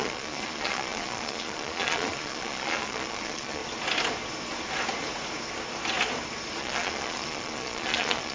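Frigidaire dishwasher's wash motor running in its diagnostic wash test, circulating water inside the closed tub. There is a steady rush of water with a swish of spray about once a second.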